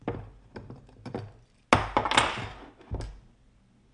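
Metal bait-injection mold being handled and cracked open on a wooden workbench: a series of knocks and thunks, with a longer, louder clatter about two seconds in.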